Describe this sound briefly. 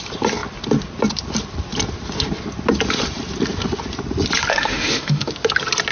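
Wooden spatula stirring a thick, simmering pla ra (fermented fish sauce) with chunks of pineapple in a stainless steel pot.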